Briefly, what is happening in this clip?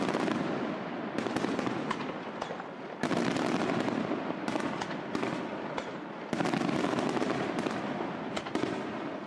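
Aerial fireworks display.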